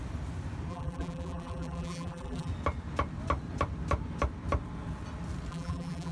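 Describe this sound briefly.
Cleaver chopping meat on a chopping block.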